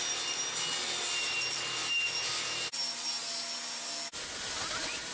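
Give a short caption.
Table saw running and cutting through dried egg cartons packed with morel spore mix, with a steady motor whine under the noise of the blade in the material. The sound breaks off and changes abruptly several times.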